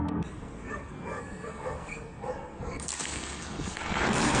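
Dogs barking a few times, then about four seconds in a loud peal of thunder that swells up and holds.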